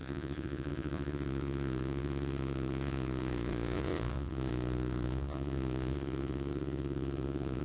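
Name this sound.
engine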